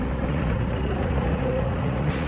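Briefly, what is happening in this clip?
Military armoured patrol vehicles and trucks on the move in a convoy.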